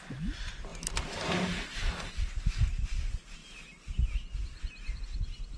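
Shimano Stratic 1000 spinning reel being cranked on a lure retrieve, with a faint quick ticking near the end, amid low knocks and bumps of handling in a kayak.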